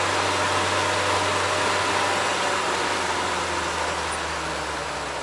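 UAZ off-road vehicle driving, heard from inside the cabin: steady engine hum and road noise, growing quieter over the last couple of seconds as it slows.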